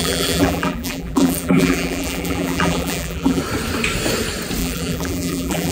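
A hand mixing cooked rice with red lentil dal on a plate: faint, soft squishing, with a few light clicks scattered through.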